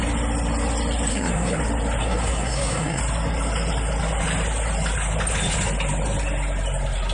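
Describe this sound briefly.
Delivery truck's engine running steadily while driving through town streets, heard from inside the cab.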